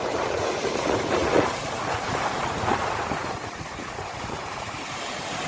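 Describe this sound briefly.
Small sea waves breaking and washing up over a sandy shore.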